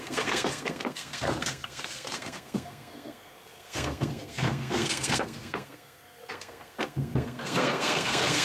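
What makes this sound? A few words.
rake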